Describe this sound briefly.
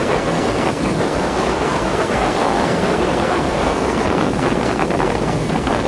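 Steady wind rush over the microphone of a bow-mounted camera as a small motorboat runs across calm water, with water rushing past the hull.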